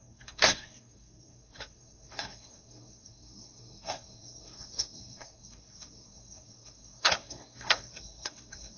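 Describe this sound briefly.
Scattered sharp clicks and knocks from a screwdriver working in the spring end cap of an awning roller as it is turned to wind up the spring tension.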